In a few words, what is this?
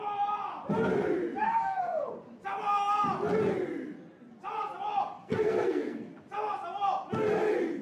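haka chant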